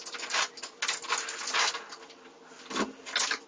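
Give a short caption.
Metal parts of a rifle sighting rest being handled and fitted together by hand: irregular clicks, clinks and scrapes of steel plates, bolts and tools against each other and on the table.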